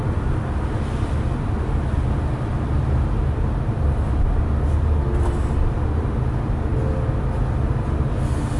Vabaduse väljak, Tallinn, Estonia - Cleaning of carpets
Workers cleaning carpets in courtyard, someone is practicing piano, tram sound from far away